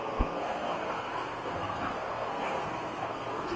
Goslar, Germany - Wasser in Kanal, der in Tunnel verschwindet
vor den Marienfelsen